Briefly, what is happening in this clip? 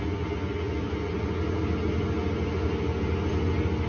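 Scania K310 city bus's rear-mounted five-cylinder DC09 diesel engine running on the move, heard from inside the bus.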